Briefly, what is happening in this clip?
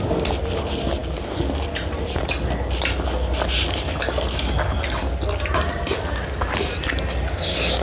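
Close-up eating sounds of fried rice and chicken curry eaten by hand: fingers squishing and mixing rice, with chewing and many small wet clicks and smacks.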